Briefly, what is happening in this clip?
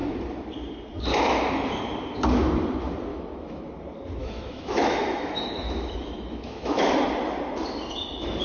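A squash rally.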